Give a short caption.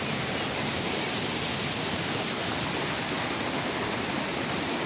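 Waterfall pouring over rock ledges, a loud, steady rush of water.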